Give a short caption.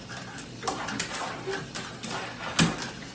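A pug's paws scrabbling at a wall-mounted metal toilet-paper holder, setting it rattling and clinking in quick, irregular clicks.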